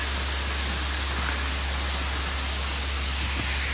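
Steady, even rush of a waterfall running heavily after a lot of recent rain.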